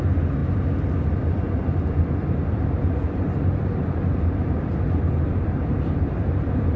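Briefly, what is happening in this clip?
Steady cabin noise of an Airbus A320neo in flight at altitude: a deep, even engine-and-airflow rumble heard from a window seat.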